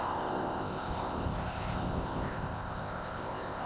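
WLtoys V950 RC helicopter in flight, its brushless main motor and rotor blades giving a steady, even buzzing whine.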